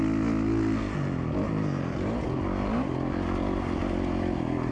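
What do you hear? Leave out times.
Dirt bike engine being ridden hard on a motocross track: the revs climb and drop again and again as the rider accelerates, shifts and backs off.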